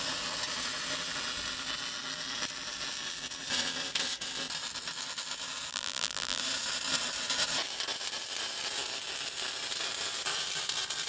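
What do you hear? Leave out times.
MIG welding on steel hull plate: the steady crackling hiss of the welding arc, with an occasional sharper pop.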